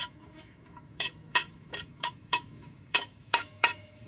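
Metal spatula clinking and scraping against a steel frying pan while stirring chopped garlic being sautéed in oil until it browns: about a dozen irregular strikes, two to three a second.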